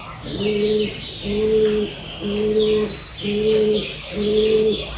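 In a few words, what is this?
pigeon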